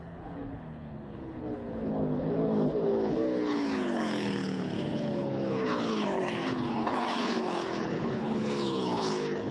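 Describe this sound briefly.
A pack of V8 NASCAR stock cars racing past one after another.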